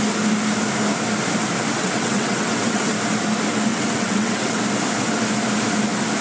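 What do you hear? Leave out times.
Tunnel car wash air-dryer blowers running at the exit: a loud, steady rush of blown air with a constant hum underneath.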